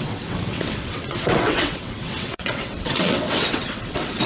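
Knife cutting meat into cubes on a cutting board: a few separate knocks of the blade on the board, the loudest about three seconds in.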